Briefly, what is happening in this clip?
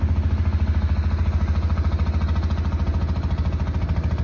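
Boat engine running steadily under way, a fast, even pulse with a strong low throb.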